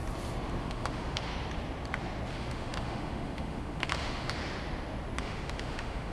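Scattered sharp cracks and pops from baseball practice on a stadium field, with balls being hit and caught, over a steady low rumble of open-air ambience. The loudest knocks come about half a second in and again about three and a half seconds in.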